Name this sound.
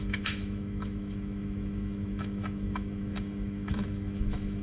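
electrical hum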